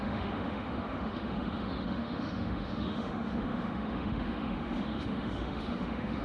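Steady low rumble of a distant Boeing 777 freighter's twin jet engines at taxi power, with small birds chirping over it again and again.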